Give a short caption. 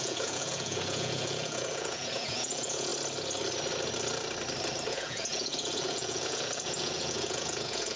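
Cordless DeWalt drill with a step bit cutting through the truck body's sheet metal, running loud and continuously with a high wavering whine. It is drilling out the holes for the bracket's rivet nuts.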